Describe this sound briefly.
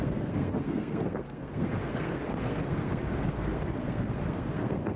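Wind buffeting the microphone over the steady rumble of a ferry under way, heard on its open car deck; the noise is loud and continuous throughout.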